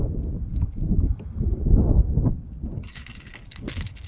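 Wind buffeting the camera microphone in uneven gusts, with a few sharp clicks and rattles near the end.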